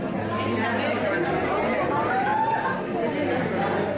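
Indistinct chatter of many shoppers talking at once in a large hall, with one voice standing out about two and a half seconds in.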